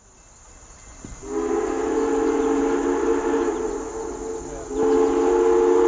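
Steam locomotive's whistle blowing, several notes sounded together as a chord: one long blast beginning about a second in, a brief break, then a second, louder blast from about four and a half seconds in.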